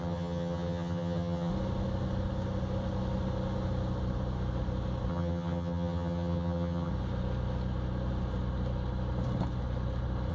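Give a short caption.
Savannah XL light aircraft's propeller engine running steadily at low power as the plane taxis after landing, heard from inside the cockpit.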